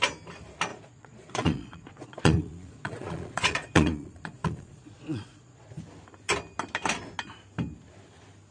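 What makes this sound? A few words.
propeller shaft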